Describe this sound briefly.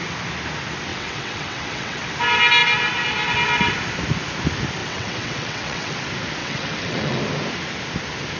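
Steady rush of heavy rain and wind in a storm.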